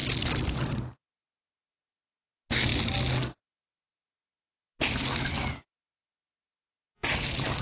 Sound effects > Natural elements and explosions
ROCKCrsh-Samsung Galaxy Smartphone, CU Small Stones, Kicked, X4 Nicholas Judy TDC
Kicking small stones. Four takes. Recorded at Pole Green Produce.